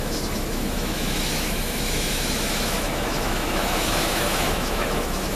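A person blowing a steady breath across wet acrylic paint to push a small drop of white paint outward. It is a soft, faint airy hiss that starts about a second in and lasts about three and a half seconds.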